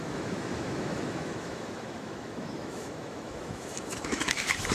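A steady rushing outdoor noise, with a run of louder crackles and rustles near the end.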